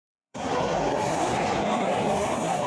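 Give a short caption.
Bombardier T1 subway train running along an underground station platform, wheel and traction-motor noise with steady whining tones, growing slightly louder.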